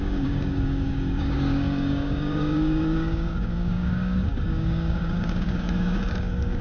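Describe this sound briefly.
Motorcycle engine running on the move, heard on board. Its pitch climbs and falls as the bike accelerates, shifts and eases off.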